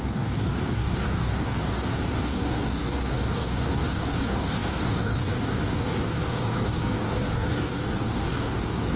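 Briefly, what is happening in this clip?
Bizon Rekord combine harvester running steadily while harvesting, its engine and threshing machinery making a loud, even mechanical din.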